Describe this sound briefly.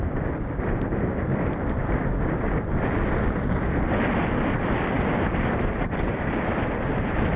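Wind rushing over the microphone of a camera on a moving mountain bike, mixed with tyre and road noise from the tarmac lane.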